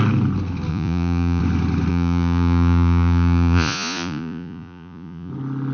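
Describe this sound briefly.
Straight-piped Dodge Charger Hellcat's supercharged 6.2-litre Hemi V8 with the mid-muffler and resonators deleted.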